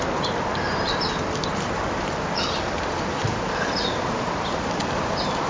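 A fox squirrel gnawing kernels off a corn cob, a few faint crunches and clicks, mostly at the start. Short high chirps sound now and then in the background.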